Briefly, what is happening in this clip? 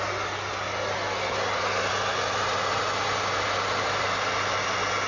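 Handheld hair dryer running steadily, a rush of air over a low hum, blowing out wet acrylic paint in a Dutch pour.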